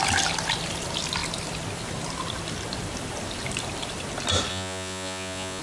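Hot chicken broth poured from a stainless steel pot through a metal mesh strainer into a measuring cup, splashing at first and then trickling and dripping. A single sharp metal clink about four seconds in.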